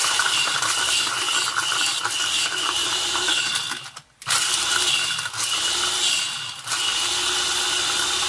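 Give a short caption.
Small electric food chopper blending avocado and milk.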